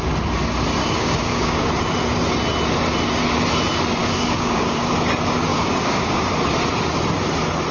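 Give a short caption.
Caterpillar 352F hydraulic excavator's diesel engine running steadily under load as it digs ore and loads a dump truck, a loud continuous machine drone.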